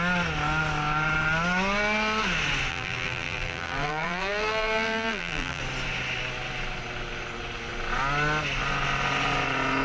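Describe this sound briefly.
Race-tuned scooter engine on track, its revs rising and falling several times through the corners.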